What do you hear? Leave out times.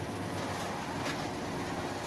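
Tractor-driven Seppi M. Starsoil 250 stone crusher working a gravel track: the tractor engine and the spinning rotor make a loud, steady drone, with stones clattering and occasional sharp cracks as they are smashed.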